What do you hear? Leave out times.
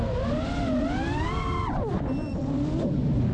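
FPV racing quadcopter's brushless motors and propellers whining, the pitch surging and dropping with the throttle.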